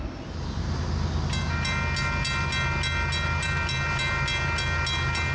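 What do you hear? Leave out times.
Coal train rolling past, a low rumble of cars and wheels with a faint high wheel squeal sliding slowly down in pitch.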